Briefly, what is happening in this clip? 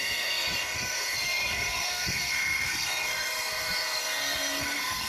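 Angle grinder with a cut-off disc cutting through steel beams: a steady high whine over the harsh hiss of the disc biting into the metal.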